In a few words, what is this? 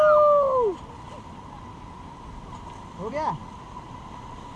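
human voice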